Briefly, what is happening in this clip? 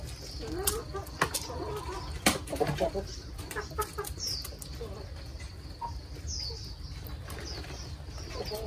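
A flock of chickens clucking softly and giving short calls while feeding, with scattered sharp taps of beaks pecking at the food.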